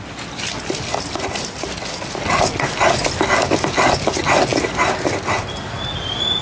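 Stone roller grinding masala paste on a flat stone grinding slab (pata-varvanta), rubbing and knocking against the stone in a quick series of strokes, about three a second at its busiest in the middle.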